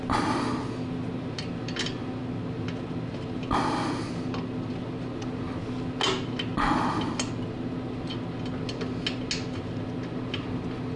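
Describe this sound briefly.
Small metal parts clicking and clinking as a carburetor and its throttle linkage are handled and fitted onto a small engine, with scattered sharp clicks, a few of them louder.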